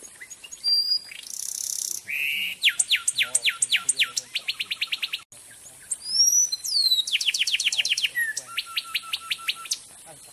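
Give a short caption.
Wren singing: after a short buzzy note, two loud phrases of fast repeated sweeping notes.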